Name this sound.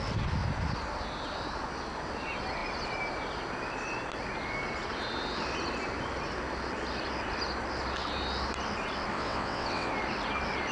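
birds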